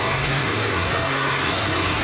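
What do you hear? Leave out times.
Ryobi cordless drill running continuously at one steady speed, a constant motor whine that holds the same pitch throughout.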